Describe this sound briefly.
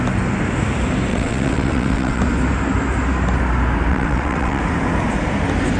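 Steady road traffic noise from cars on a city street.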